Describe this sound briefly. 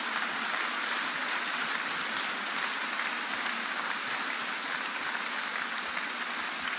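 Large audience applauding steadily after a lecture.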